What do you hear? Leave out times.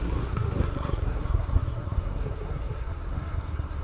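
Yamaha motor scooter's engine running under way, its pitch rising and falling with the throttle over a steady low rumble.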